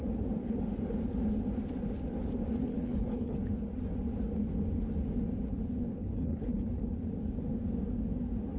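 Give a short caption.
Steady wind rushing over a bike-mounted camera's microphone, mixed with road bike tyres rumbling on tarmac at racing speed.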